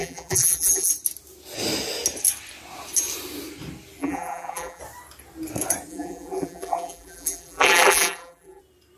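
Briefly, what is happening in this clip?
Metal lock picks scraping and clicking in the keyway of an EVVA DPI dimple-pin cylinder lock.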